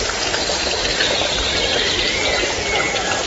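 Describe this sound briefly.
Small woodland stream trickling over stones: a faint, steady babble with small splashy ticks.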